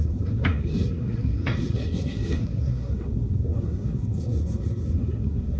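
Chalk scratching on a chalkboard as lines are drawn, in short strokes that come in several bouts, over a low steady hum.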